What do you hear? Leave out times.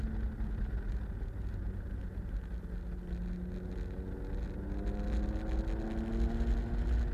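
BMW E36 328i's 2.8-litre straight-six engine pulling hard through the gears, its note climbing and dropping over and over.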